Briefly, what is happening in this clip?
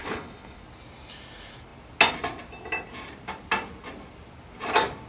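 Steel axle shaft being pushed into the rear axle housing of a GM 10-bolt 7.5-inch differential, with about seven irregular metal clunks and clinks as it is worked home.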